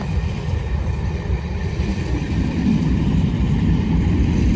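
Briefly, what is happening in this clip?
A freight train passes, led by a class 47 diesel locomotive with a Sulzer engine, hauling a dead class 458 electric multiple unit on its own wheels.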